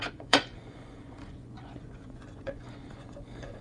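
A few sharp metallic clicks from a 6mm hex wrench working a screw on the machine's metal parts, the loudest about half a second in, then near quiet with one faint tick later on.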